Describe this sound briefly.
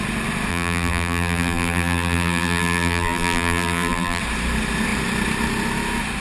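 Go-kart engine heard onboard at racing speed, its pitch rising along the straights and falling into the corners, over and over.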